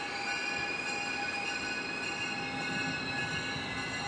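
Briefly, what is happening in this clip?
NJ Transit commuter train's steel wheels squealing on a curve as it rolls in: several steady high-pitched squeal tones over a low rumble.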